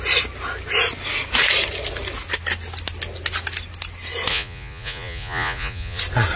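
Eating sounds: cooked fish being picked apart and chewed, a run of soft, irregular clicks and crackles over a low steady hum.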